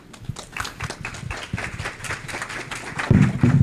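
Audience applauding, a dense patter of hand claps starting just after the talk ends, with two loud low thumps near the end.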